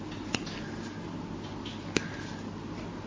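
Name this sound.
nail nippers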